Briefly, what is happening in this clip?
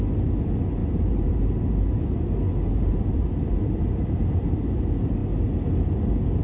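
Steady cabin noise of an Airbus A320 in flight: a low, even rumble of engines and rushing air, with a faint steady tone above it.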